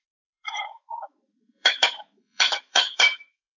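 Metal spatula clinking against a ceramic plate and frying pan as food is scraped from the pan onto the plate: a few soft scrapes, then five sharp clinks in quick succession in the second half.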